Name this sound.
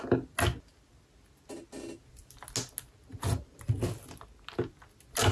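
slime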